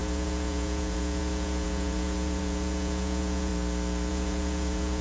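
Steady electrical mains hum with a faint hiss, a low buzz carrying a ladder of even overtones, on the audio track of a mid-1990s taped TV broadcast.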